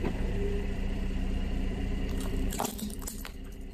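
A car creeping forward with its engine running at a steady low hum; about two and a half seconds in, a plastic toy glasses frame cracks and snaps several times as the tyre rolls over it on paving stones.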